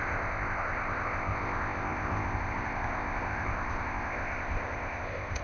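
Steady low rumble and hiss of background noise, with a faint click near the end.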